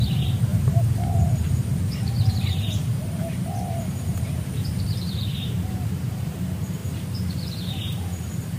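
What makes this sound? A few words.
bird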